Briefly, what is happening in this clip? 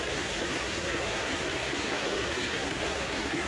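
Water spilling steadily over the concrete lip of a pond spillway.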